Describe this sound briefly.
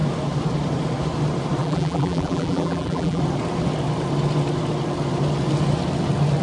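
Kiremko separator running steadily: a constant low machine drone over an even rush of pouring water.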